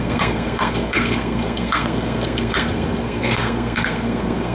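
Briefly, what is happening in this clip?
Metal spoon clinking against a ceramic bowl while stirring melted butter and pressed garlic.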